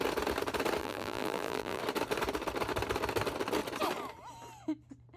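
Rapid mashing of the plastic buttons on a Pie Face Showdown game: a dense, fast clatter of clicks that stops about four seconds in, as the game's red hand swings into one player's face.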